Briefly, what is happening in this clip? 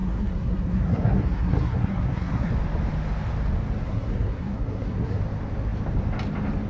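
A motor drones steadily under wind rumble on the microphone.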